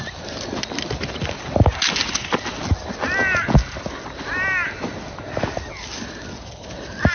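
Two faint, drawn-out caws like a crow's, a little over a second apart, with a shorter call near the end. A few soft knocks and rustles of handling are scattered through the quiet.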